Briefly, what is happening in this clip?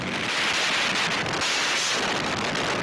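Steady wind rushing over the microphone of a motorcycle ridden fast on a highway, with the bike's running and road noise underneath.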